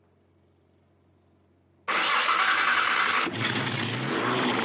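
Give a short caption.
Nissan L-series straight-six with a home-built crossflow head fed by six Keihin FCR carburetors. A few faint clicks.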